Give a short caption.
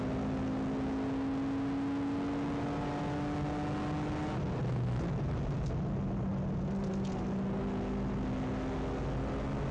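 BMW E46 320i race car's straight-six engine at full load, heard from inside the car, its pitch climbing steadily through each gear and dropping back at several gear changes. Loud throughout.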